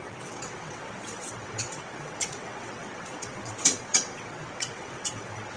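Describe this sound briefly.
Close-up eating sounds: chow mein noodles being slurped and chewed, with a few short sharp clicks.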